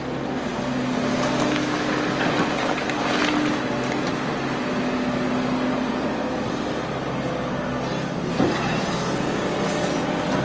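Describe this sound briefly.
Tracked excavator's diesel engine and hydraulics running steadily while its steel bucket digs through broken granite, with rocks scraping and knocking against the bucket and each other. The machine's hum shifts in pitch now and then as the hydraulics work.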